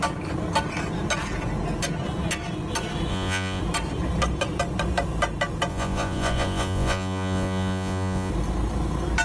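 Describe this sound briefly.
Butter and vegetables sizzling on a large flat iron griddle.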